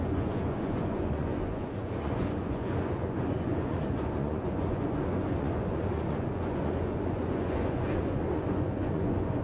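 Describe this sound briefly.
A passenger train's wheels running over a steel truss railway bridge, heard at an open coach door: a loud, steady rumble with occasional sharp clacks.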